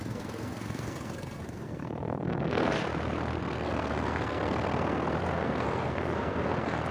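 Wind rushing over the microphone with a vehicle's engine running steadily underneath, as when riding along a road; the rush and hum grow louder about two seconds in.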